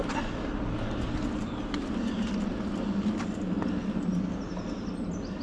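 Mountain bike on Maxxis Forekaster and Aspen cross-country tyres rolling along a trail: a steady rush of tyre and wind noise with frequent small clicks and rattles.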